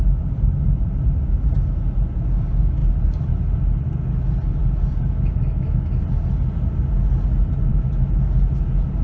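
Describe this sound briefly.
Steady low rumble of a car driving, heard inside the cabin: engine and tyre noise with no sharp events.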